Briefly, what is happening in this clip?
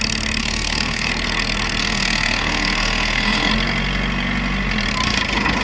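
Diesel engines of a Cat crawler excavator and a small crawler bulldozer running steadily while they work, the engine note rising and falling several times under load.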